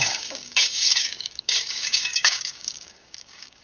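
Shovel scraping into bottle-dump fill full of glass, with clinks of glass shards and bottles: two long scrapes in the first half, then quieter.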